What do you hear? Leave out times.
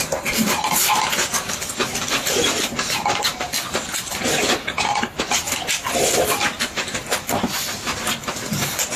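Eating and table sounds: many quick clicks and taps of chopsticks and dishes, with chewing and mouth noises.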